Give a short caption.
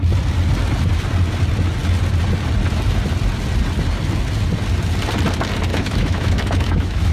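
A car driving through heavy rain, heard from inside the cabin: a steady low rumble of engine and tyres with rain hitting the car.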